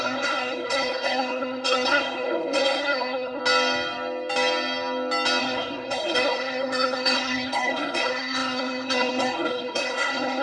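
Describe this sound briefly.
Church bells ringing in a full peal.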